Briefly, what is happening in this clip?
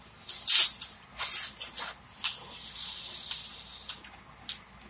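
A person chewing a strawberry close to the microphone: a string of short, sharp mouth clicks and smacks.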